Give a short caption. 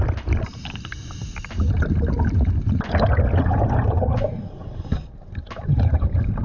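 Scuba diver breathing underwater through a regulator: a short hiss of inhaled air.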